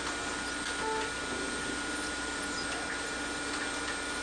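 Desktop printer running steadily as it draws an envelope through and prints the address on it.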